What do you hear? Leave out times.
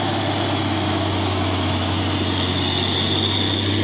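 Heavy diesel truck engine running as it pulls up the climb, a steady low drone that grows louder as the truck comes close.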